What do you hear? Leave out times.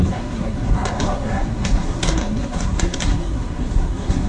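Duquesne Incline funicular car running down its cable-hauled track, heard from inside the car: a steady low rumble with frequent rattles and clicks.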